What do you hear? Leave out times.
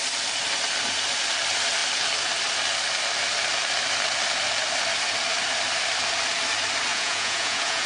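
Chopped leafy greens frying in hot oil in a steel kadhai.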